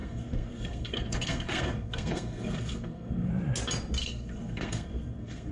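Metal kitchen utensils clinking and rattling as they are rummaged through, in two clusters of sharp clinks: one a little over a second in and another around four to five seconds in.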